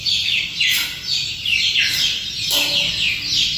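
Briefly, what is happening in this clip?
Small birds chirping continuously, many quick, high, falling chirps overlapping in a busy chorus.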